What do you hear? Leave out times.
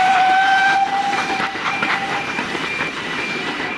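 Steam train passing and pulling away.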